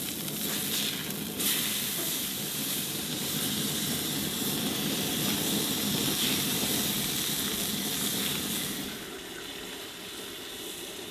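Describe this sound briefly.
Bacon strips and a burger patty sizzling in a cast iron skillet on a camp stove, with a few sharp clicks along the way.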